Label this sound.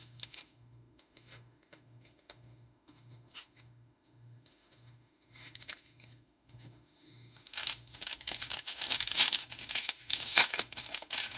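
card pack wrapper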